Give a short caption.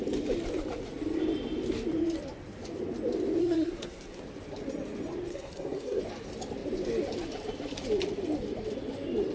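Several domestic pigeons cooing continuously, their low warbling calls overlapping. They are courting: males in breeding-season mood, puffing up and spreading their tails.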